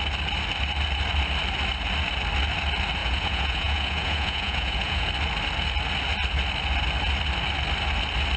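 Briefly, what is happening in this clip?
Loud, steady wind rushing over an externally mounted camera on a small high-wing airplane in level flight, with the plane's engine droning underneath.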